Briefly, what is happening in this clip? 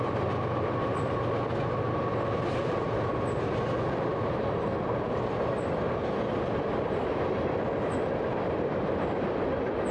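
Freight train of tank cars and boxcars rolling past at a steady pace, its wheels rumbling along the rails with a steady high-pitched tone over a low hum.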